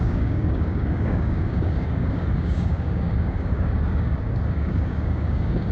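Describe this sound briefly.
Steady low rumble of ship engines running as a large vessel gets under way, with wind buffeting the microphone.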